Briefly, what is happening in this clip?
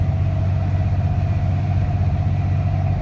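A fishing boat's engine running steadily while the boat steams along: a loud, even low hum with a steady higher tone above it.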